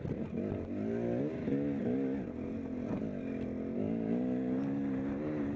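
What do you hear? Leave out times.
KTM 250 XC-W two-stroke dirt bike engine, heard from the rider's helmet, revving up and down again and again as the bike is ridden hard along a wooded trail, with occasional knocks.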